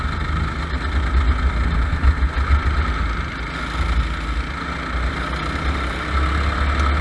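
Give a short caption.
Go-kart engine running at racing speed, heard from a camera mounted on the kart, with a heavy low rumble and the level swelling and easing as the driver works the throttle through the corners.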